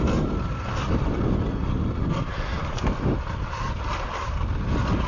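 2020 KTM Freeride E-XC electric dirt bike ridden over a dirt woods trail: a steady low rumble of tyres and chassis over the ground, with a few knocks, and the faint whine of the electric motor and gears.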